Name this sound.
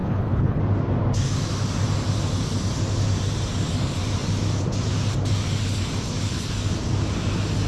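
spray gun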